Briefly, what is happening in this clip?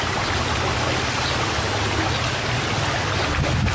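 River water rippling and sloshing around a man wading chest-deep along the bank.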